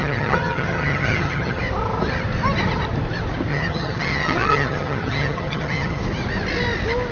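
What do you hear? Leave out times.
A flock of gulls calling.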